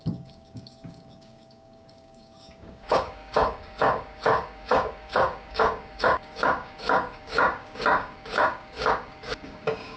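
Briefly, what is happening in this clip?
Kitchen knife slicing a large green onion (daepa) on a camphor-wood cutting board.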